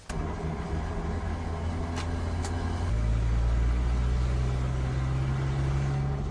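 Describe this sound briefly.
Car engine and road rumble of a car being driven.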